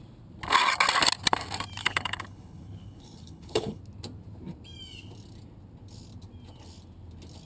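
A loud burst of rustling and metallic clattering with rapid clicks for about two seconds, then a single sharp click; after that, birds chirping.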